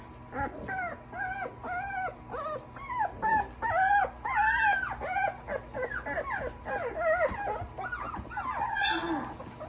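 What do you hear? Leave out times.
A litter of young Australian Shepherd puppies whimpering and squeaking, with many short high-pitched cries overlapping.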